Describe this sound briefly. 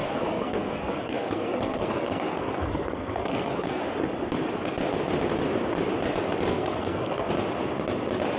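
Many fireworks going off at once: a dense, continuous crackle of pops and bangs, with frequent sharper reports scattered throughout.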